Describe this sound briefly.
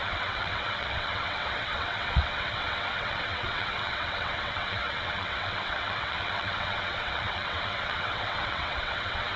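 Steady hiss of microphone and room noise.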